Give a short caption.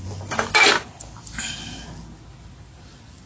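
A man's "ay" exclamation trailing off.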